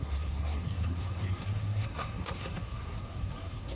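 Stiff paintbrush bristles scrubbing against a cactus's skin in a run of short, scratchy rubbing strokes, brushing at cochineal scale soaked in neem oil. A steady low rumble sits underneath.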